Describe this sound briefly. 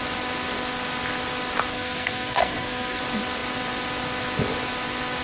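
Steady electrical hum and hiss, with a few sharp clicks and taps from chips and a card being handled on a computer circuit board.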